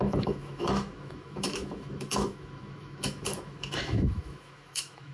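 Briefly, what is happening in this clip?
Light metallic clicks and knocks from handling the aluminium parts of a small model double-cylinder steam engine and a hex key.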